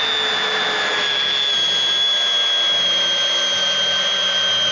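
Milwaukee M12 Fuel Gen 2 cordless hammer drill in drill mode, driving a 6-inch TimberLOK screw into wood. Its motor whine holds steady and falls slowly in pitch as the long screw goes in.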